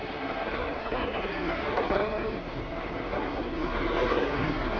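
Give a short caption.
Irish Coast Guard Sikorsky S-92 search-and-rescue helicopter flying low overhead: a steady rotor beat and turbine rush.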